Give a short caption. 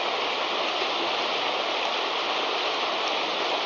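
River water rushing through a shallow riffle along the bank, a steady, unbroken rush.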